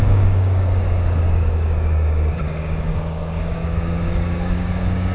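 A Triumph Street Triple's three-cylinder engine running under way, with wind noise on the microphone. About two and a half seconds in, the engine note shifts and gets a little quieter, as with a gear change or easing off the throttle.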